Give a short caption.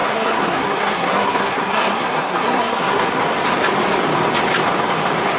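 Belt-driven wood jointer running with a steady hum while a board is fed over its cutter head.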